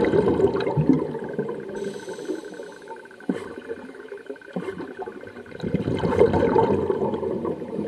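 Scuba regulator breathing heard underwater: two long gurgling bursts of exhaled bubbles, one at the start and one from about five and a half seconds in, with quieter stretches and a couple of small clicks between.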